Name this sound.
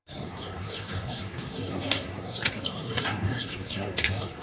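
bird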